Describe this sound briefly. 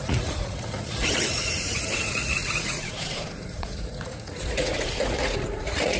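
Radio-controlled rock crawler working over bare rock: tyres and chassis scraping on the stone.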